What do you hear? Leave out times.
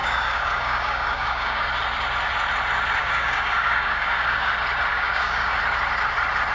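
Model diesel locomotives' sound decoders playing diesel engine running sounds through small onboard speakers, with the models' wheels rolling on the track.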